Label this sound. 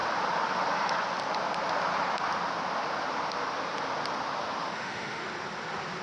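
truck engine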